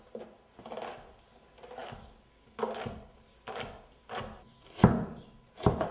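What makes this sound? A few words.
knife chopping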